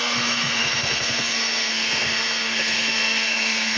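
Electric hand mixer running steadily, a constant motor hum and whine, its beaters working a thick batter of flour, butter and milk in a stainless steel bowl.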